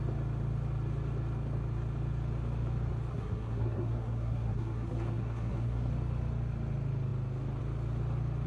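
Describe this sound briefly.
Off-road vehicle's engine running steadily at low revs while descending a rough dirt trail.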